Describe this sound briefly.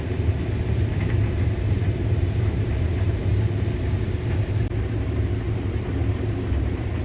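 Combine harvester heard from inside the cab, its engine working steadily under heavy load while threshing corn.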